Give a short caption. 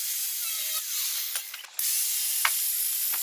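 A power tool cutting through the metal tube of a stool frame.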